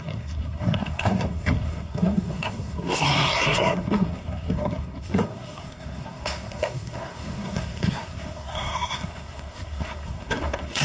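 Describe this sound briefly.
Goats bleating.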